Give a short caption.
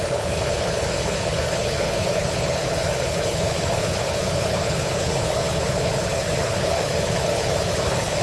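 Claas Lexion combine harvester running steadily while cutting and threshing rice, its engine and machinery making a continuous mechanical noise with a faint high whine. It grows slowly louder as the machine comes closer.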